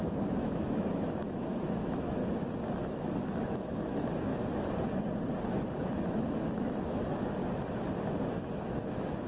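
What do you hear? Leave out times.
Steady road, engine and wind noise from inside a car cruising at highway speed.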